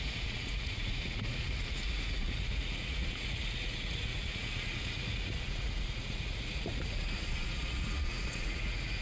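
Underwater ambience through a camera housing: a steady low rumble of moving water with a hiss above it, a few faint clicks, and a soft knock late on.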